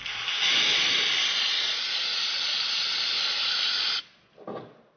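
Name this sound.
aerosol spray can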